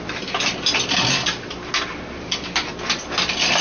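Light metallic clicks and scrapes of a small hand tool prying up and bending the folded tabs on a tin toy robot's sheet-metal head. The clicks come in a cluster about a second in and another near the end.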